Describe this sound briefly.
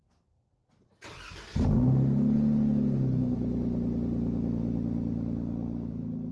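A thump and a few light clicks.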